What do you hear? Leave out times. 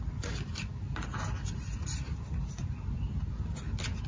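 Tarot cards being flipped through by hand.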